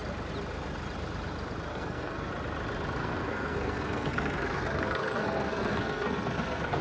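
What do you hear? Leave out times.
Outdoor noise of road traffic and voices over a steady rush of water.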